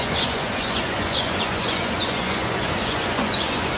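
Many small animals chirping: short, high chirps, each falling in pitch, several a second and overlapping, over a steady background hiss.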